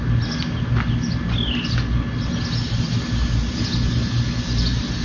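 Outdoor background with small birds chirping over a steady low hum, and a couple of faint clicks about one and two seconds in.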